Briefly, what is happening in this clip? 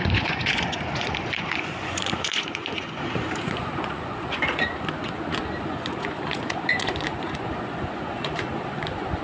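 Plastic biscuit wrapper crinkling and rustling as a pet parrot bites and tugs at it with its beak, with irregular sharp crackles and clicks throughout.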